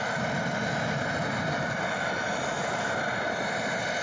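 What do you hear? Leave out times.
Loud, steady rushing noise, white noise, holding the same level throughout with no breaks or separate events.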